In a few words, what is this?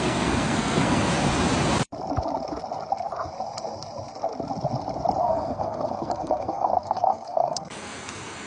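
knife chopping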